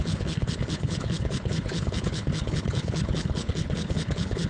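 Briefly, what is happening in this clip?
Kubota Type AH 2 hp single-cylinder oil engine running steadily, a fast even beat of firing and valve gear with no change in speed.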